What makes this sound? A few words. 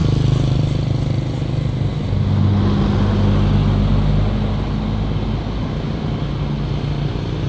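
vehicle engine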